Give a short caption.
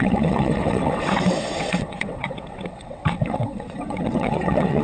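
A scuba diver breathing through a regulator underwater.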